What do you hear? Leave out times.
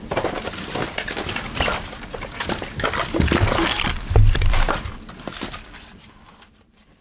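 Split firewood logs being handled and stacked on a pile, with irregular wooden knocks and clatters as they are set down and shifted.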